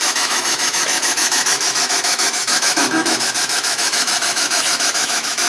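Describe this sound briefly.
A ghost-hunting noise device, 'the machine', playing loud, harsh, wavering static that hurts the ears.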